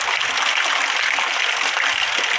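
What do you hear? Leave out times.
Steady rain falling on a flooded street, a dense hiss with water running.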